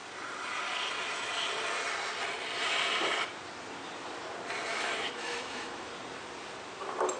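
Pen nib scratching across paper as a line is drawn: one long, rasping stroke of about three seconds, then a shorter one about a second later. Two sharp taps near the end.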